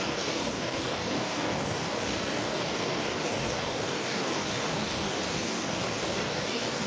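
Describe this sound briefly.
Water rushing over a low concrete weir and churning into whitewater in the pool below, a loud, steady roar of moving water.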